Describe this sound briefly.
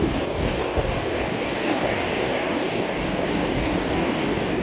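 Wind buffeting the microphone in uneven gusts over a steady wash of sea waves.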